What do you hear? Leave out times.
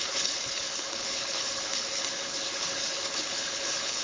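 Stick welding with 7018 electrode at 120 amps on a Lincoln Sprinter 180Si inverter.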